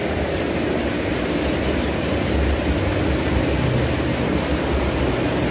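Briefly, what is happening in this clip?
Steady rush of river water flowing over a concrete weir, with a low rumble coming and going underneath.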